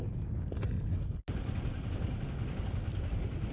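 Motorcycle engine running with wind rushing on the microphone; the sound drops out for an instant about a second in.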